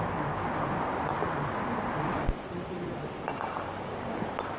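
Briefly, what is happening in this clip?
Croquet mallet and balls: a string of sharp wooden clicks of mallet on ball and ball on ball, spaced irregularly.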